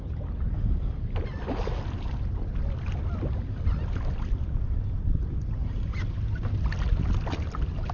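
Wind buffeting the microphone over open water, with water lapping and small splashes against a small boat's hull.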